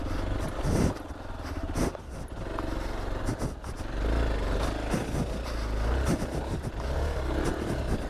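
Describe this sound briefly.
Hero Xpulse 200's single-cylinder engine labouring up a steep rocky trail, with clattering and scraping of the bike over rocks.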